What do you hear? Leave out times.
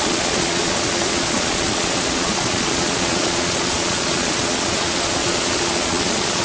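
Waterfall pouring down rock: a steady rushing hiss.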